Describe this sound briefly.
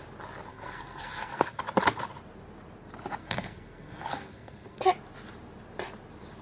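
Plastic spoon stirring glue slime as it forms in a plastic tub.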